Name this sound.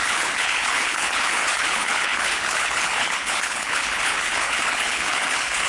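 audience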